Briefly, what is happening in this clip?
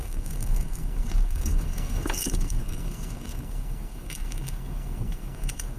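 Scattered clicks, taps and knocks of fishing gear being handled in a plastic kayak.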